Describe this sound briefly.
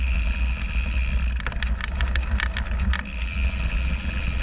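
Mountain bike riding a bumpy dirt trail, heard through a camera mounted low on its suspension fork. A heavy, steady low rumble runs throughout, with frequent sharp knocks and rattles from the bumps.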